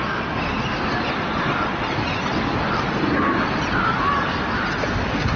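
Outdoor ambience: steady background noise with faint, short bird calls scattered through it.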